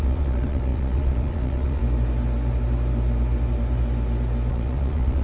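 Steady low mechanical hum from a machine running, even and unchanging throughout.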